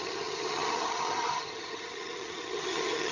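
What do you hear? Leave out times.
Cylinder-head flowbench running, its motors pulling air steadily through a ported LS1 intake port at about 314 CFM: a loud, even rush of air with a steady hum.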